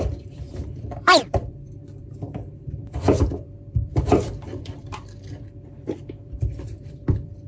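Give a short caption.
Kitchen knife chopping carrot and daikon radish on a wooden cutting board.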